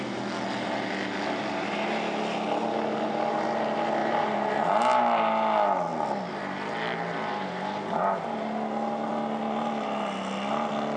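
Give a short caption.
Subaru Impreza WRC rally car's turbocharged flat-four engine. First it accelerates, the revs climbing with a brief break between gears.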